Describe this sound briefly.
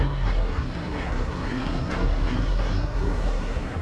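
Steady rumbling noise of surf washing around a small fishing boat, with heavy wind buffeting on the microphone and the boat's outboard motor running as it pushes out through the breaking waves.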